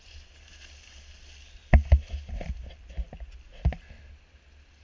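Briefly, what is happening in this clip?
Wading through shallow river water.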